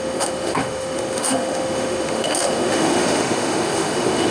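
Hand tools on a harmonic balancer puller fitted to a crankshaft pulley: about five sharp metallic clicks and taps, irregularly spaced, over a faint steady tone that stops about three seconds in.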